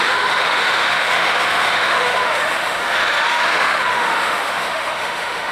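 Belarus tractor's diesel engine revving hard as the tractor moves, with a surge about two and a half seconds in that eases off afterwards.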